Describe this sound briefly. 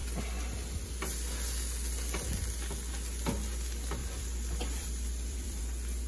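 Eggs and sausages sizzling on an electric griddle.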